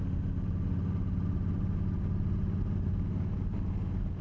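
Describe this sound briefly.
Yamaha V-Star 1300's V-twin engine running steadily at cruising speed on the open road, a deep even hum with little change in engine speed.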